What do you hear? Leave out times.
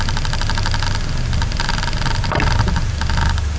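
Off-road 4x4's engine idling with a steady low hum, heard from inside the cabin.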